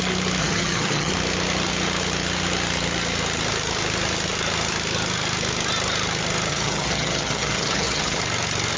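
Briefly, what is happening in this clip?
Garden tractor's small engine running hard under load while pulling a weight sled.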